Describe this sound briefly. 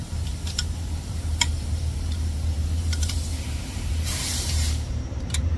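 Sharp metallic clicks and clinks, scattered irregularly, from a socket wrench working the head bolts of a cylinder head as they are loosened again during the torque-down procedure. A steady low hum runs underneath.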